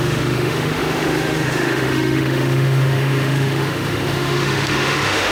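A steady low machine hum, with a rushing noise that swells near the end.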